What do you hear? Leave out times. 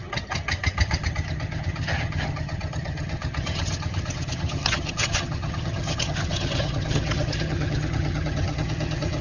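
An engine that has just started.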